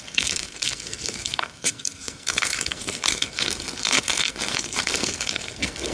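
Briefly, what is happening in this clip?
Blocks of dyed gym chalk crushed and crumbled between bare hands: irregular dry crunches and crackles.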